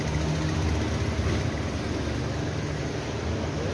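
Steady low rumble of road traffic, vehicle engines running.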